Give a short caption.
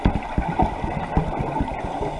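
Muffled underwater sound recorded by a GoPro in its housing: a steady wash of water noise with many soft, irregular low knocks and bubbling.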